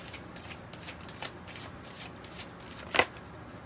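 A deck of tarot cards being shuffled by hand, a steady run of soft card-on-card strokes about three a second. There is one sharper, louder snap about three seconds in.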